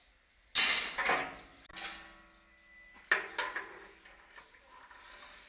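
Steel rebar knocking against a manual rebar stirrup bender and a steel worktable: a loud sharp metallic clank with ringing about half a second in, a second clank about three seconds in, and lighter clinks of metal on metal between.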